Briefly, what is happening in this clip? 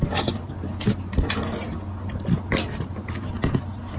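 Hands pressing, folding and kneading clear slime mixed with glitter and crushed makeup.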